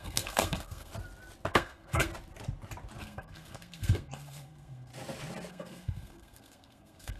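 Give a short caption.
Trading-card packs and boxes handled on a table: plastic wrappers crinkling and rustling.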